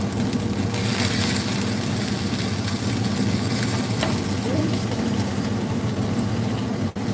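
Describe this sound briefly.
Mayao fish pan-frying in a little oil in a nonstick pan: a steady sizzle, with a silicone spatula scraping and turning the pieces.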